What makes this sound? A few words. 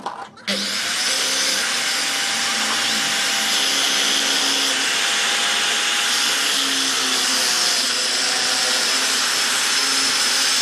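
circular saw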